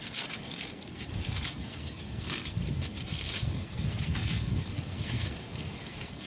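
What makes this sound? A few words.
wind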